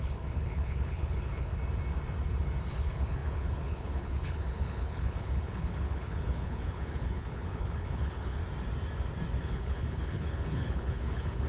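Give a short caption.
Diesel-electric freight locomotives, a Norfolk Southern unit leading a BNSF unit, rolling slowly into the yard with their engines running in a steady low rumble.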